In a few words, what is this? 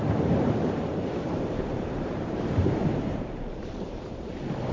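ocean surf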